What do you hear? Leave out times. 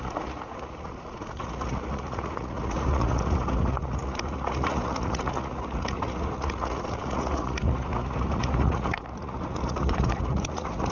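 Santa Cruz Bronson full-suspension mountain bike descending a dirt singletrack at speed: tyres rolling over dirt and roots, with many short rattles and clicks from the bike over rough ground. Wind rushes on the microphone and rises and falls with speed.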